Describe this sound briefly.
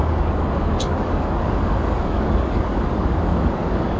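A steady low rushing noise with no clear tone.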